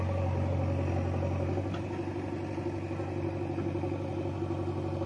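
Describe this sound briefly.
JCB 3DX backhoe loader's diesel engine running steadily while it works. A few short knocks stand out as the bucket digs and dumps soil into a steel tractor trolley.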